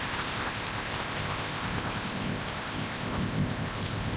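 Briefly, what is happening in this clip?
Rain falling steadily, with low thunder rumbling beneath it during a lightning storm.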